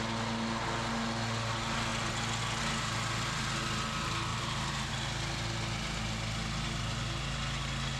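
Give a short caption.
Scag zero-turn mower running with its blades engaged, now driven by the repaired PTO clutch.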